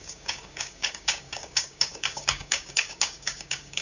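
Tarot cards being shuffled by hand: a quiet, even run of crisp card clicks, about five a second.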